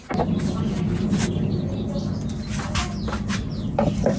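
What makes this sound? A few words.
sandpaper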